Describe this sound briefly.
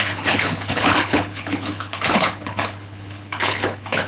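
Paper flour bag rustling and crinkling in several short bursts as it is handled and flour is measured out, over a steady low appliance hum.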